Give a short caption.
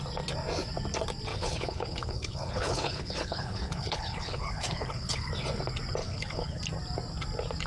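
Close-up eating sounds: chewing, lip smacks and small wet clicks as chicken and rice are eaten by hand.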